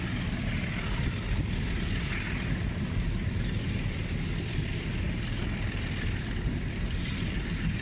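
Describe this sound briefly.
RENFE class 321 ALCo diesel locomotive working hard up a gradient, its engine a loud, steady din heard from a window of the train, with heavy wind noise on the microphone.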